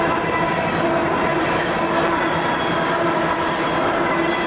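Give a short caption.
Empty steel coal hopper cars of a freight train rolling past close by, their wheels running on the rails with a continuous rumble and clatter. Steady squealing tones from the wheels ride over the rumble throughout.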